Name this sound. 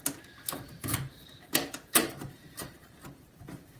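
computer case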